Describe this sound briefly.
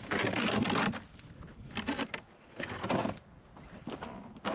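Plywood floor sheets being lifted off frozen lake ice: a string of wooden knocks and clatters.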